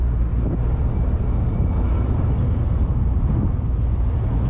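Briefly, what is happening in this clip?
City street ambience: road traffic going by with a steady low rumble, no single sound standing out.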